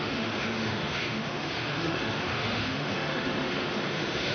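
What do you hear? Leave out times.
Belt-driven wood lathe spinning a timber blank while a hand-held chisel cuts into it, a continuous rough scraping of steel on wood.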